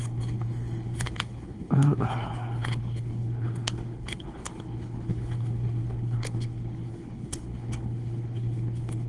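Crinkling plastic and scattered sharp clicks as a trading card is slid out of its soft plastic sleeve and rigid plastic toploader, over a steady low hum.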